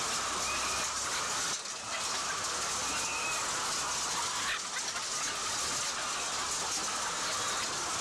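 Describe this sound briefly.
Loud, continuous din of a large flock of caged laying hens clucking and calling together in a battery-cage hen house.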